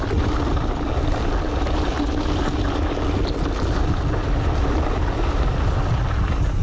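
Wind buffeting the microphone as a mountain bike rolls along at speed, with a steady hum underneath.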